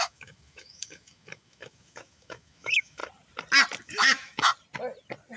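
Egyptian goose goslings pecking birdseed off paving stones, a run of small taps about three a second. There is a thin rising peep about two and a half seconds in, and two loud, harsh goose calls in quick succession about three and a half seconds in.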